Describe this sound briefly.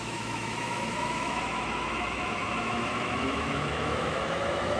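Tokyu 5080-series subway train pulling out of the station: its traction motor whine, several tones together, rises in pitch as the train accelerates, and the rumble grows steadily louder.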